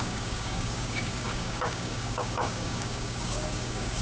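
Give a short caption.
A few sharp, isolated clicks from an old sterling-silver trench-style wristwatch being handled on a wooden table: turned over and gripped by its crown.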